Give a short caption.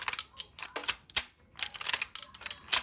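Skeletonised 1918 Vickers Mk I machine gun being cycled by hand.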